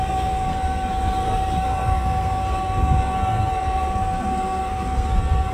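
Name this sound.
tone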